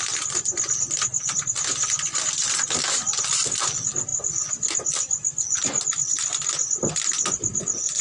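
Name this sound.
plastic wrapping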